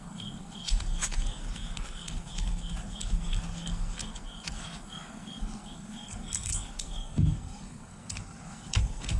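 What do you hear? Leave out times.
Small metal ratchet parts and hand tools handled on a cloth-covered workbench while a Plomb 3/8-drive ratchet head is put back together: scattered light metallic clinks and clicks.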